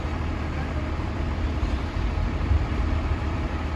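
Diesel engine of a truck-mounted hydraulic boom crane running steadily, a low even drone.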